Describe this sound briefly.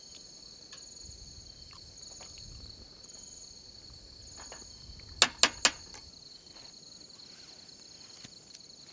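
Crickets chirping at night.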